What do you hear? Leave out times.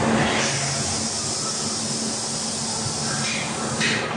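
Plastic injection moulding machine running.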